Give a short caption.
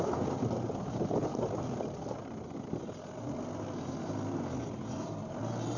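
4x4 vehicle crawling over a rocky dirt track: the engine runs steadily in low gear while the tyres crunch over loose stones.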